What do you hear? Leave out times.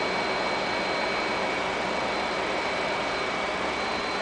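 Steady flight-deck noise of a Fokker 100 jet airliner in flight: a constant rush of air and engine noise with a thin, steady high-pitched whine over it.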